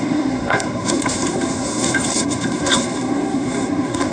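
Small hard objects handled on a desk: a sharp click just under a second in and a lighter one near three seconds, with faint rustling between, over a steady low hum.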